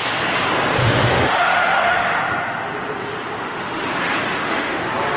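Ice hockey play heard from the boards of an indoor rink: skate blades scraping and carving the ice, with short knocks and swishes of sticks and puck, over a steady hollow rink noise that dips a little about halfway through.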